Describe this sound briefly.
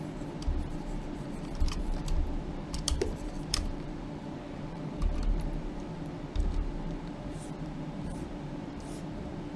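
Scattered light clicks of computer input devices at a desk, a dozen or so spread irregularly, over a steady low hum, with a few soft low thumps.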